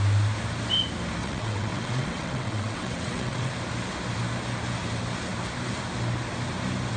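Rescue personal watercraft's engine running, its revs rising and falling as it holds station in fast whitewater, over the rush of churning water and spray. A short, high chirp about half a second in.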